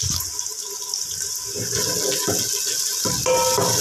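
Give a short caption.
Green chillies, tomatoes and ginger-garlic paste sizzling with fried onions in hot ghee in an aluminium pot, a steady hiss.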